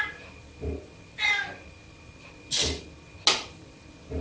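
Domestic cat meowing twice, two short calls about a second and a half apart, followed by two sharp knocks.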